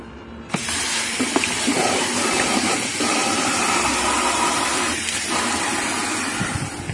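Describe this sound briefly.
Water poured into the wash tub of a Costway twin-tub mini washing machine: a few light clicks.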